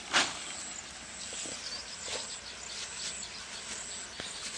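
A single short, loud rustling swish about a third of a second in, as a white sack is shaken out. Behind it, an insect's high, thin trill switches on and off every second or so, with light handling clicks.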